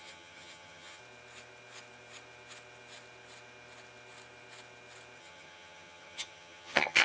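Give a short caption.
A screwdriver faintly ticking and rubbing as it screws the main jet into a lawnmower carburettor, over a steady electrical hum.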